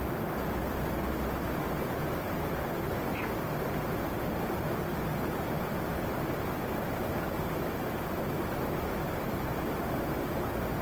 Bolulla - Province d'Alicante - Espagne
Ambiance du soir sur le pont - quelques grenouilles....
ZOOM F3 + AKG 451B